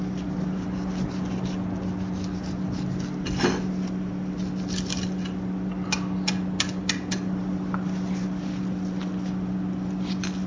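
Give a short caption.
Kitchen knife sliding along a sea bass's backbone to lift off a fillet: scattered clicks and short scrapes as the blade crosses the bones.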